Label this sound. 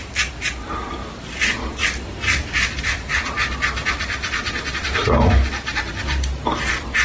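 safety razor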